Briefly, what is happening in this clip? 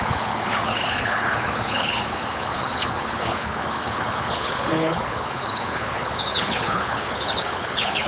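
Outdoor ambience.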